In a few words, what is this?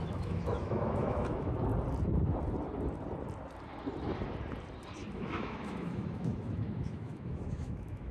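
thunder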